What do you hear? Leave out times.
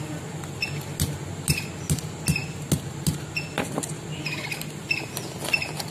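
Sharp knocks of a hand-held stone striking jackfruit seeds on a flat rock, crushing them.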